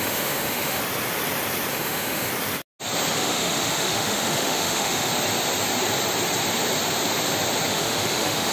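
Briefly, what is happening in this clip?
Heavy rain and rushing muddy floodwater, a steady wash of water noise.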